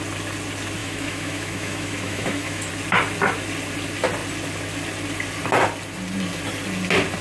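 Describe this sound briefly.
A stainless-steel spice box and its lid being handled and opened.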